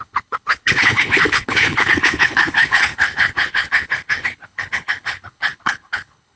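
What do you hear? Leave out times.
Jungle fowl alarm cackling.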